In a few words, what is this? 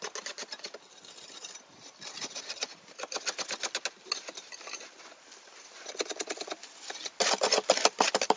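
digging tool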